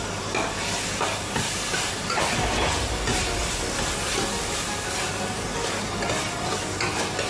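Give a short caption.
Sliced vegetables sizzling in a stainless steel saucepan while being stirred, the metal spatula scraping and knocking against the pan many times over the steady hiss of the frying.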